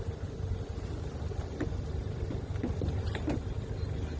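Small cabin motorboat's engine running at low speed, a steady low rumble, as the boat moves through the harbour. A few short cries sound over it, the loudest about three seconds in.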